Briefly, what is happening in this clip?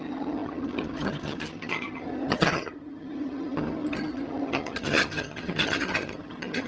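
MIG welding on thin sheet steel with a new 5-in-1 welder: an irregular crackle from the arc over the welder's steady hum.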